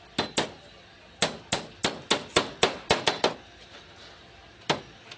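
Hammer driving a nail into wood: two taps, then a quick run of about nine blows in two seconds, then a single blow near the end.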